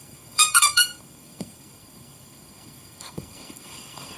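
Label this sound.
dog play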